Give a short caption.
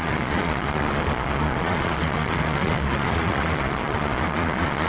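Wind and small lake waves washing onto a sandy beach: a steady noise that swells and eases slowly.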